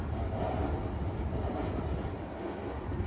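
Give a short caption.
CSX freight train's cars rolling past, a steady rumble of steel wheels on the rails.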